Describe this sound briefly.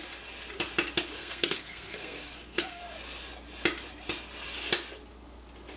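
Popcorn popping inside a Whirley Pop aluminium stovetop popper as its hand crank is turned, the stirring gear and kernels rattling in the pot.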